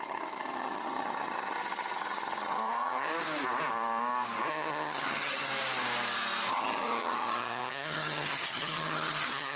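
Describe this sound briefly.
A 40-horsepower two-stroke engine with a long expansion-chamber exhaust, revving up and dropping back several times as the homemade tractor accelerates on a test drive. It revs much higher, with a power band the owner finds too high and too short, which he blames on the exhaust being too long.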